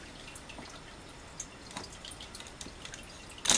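Hands handling a cardboard product box: faint, scattered small ticks and taps. One louder short brushing sound comes near the end.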